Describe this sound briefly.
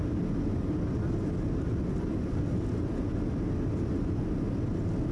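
Steady low cabin noise of a Boeing 787 Dreamliner in flight: airflow and engine noise heard from inside the cabin, even and unchanging throughout.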